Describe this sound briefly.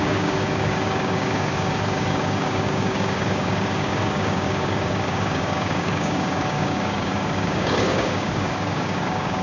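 Diesel engine of a Liebherr mobile crane running steadily under load while hoisting and swinging a Shinkansen car.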